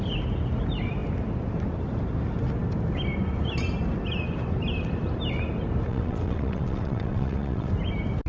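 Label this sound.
bird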